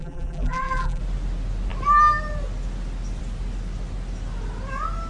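Domestic cat meowing three times, short calls that rise and fall in pitch, the second the loudest, over a low steady background hum.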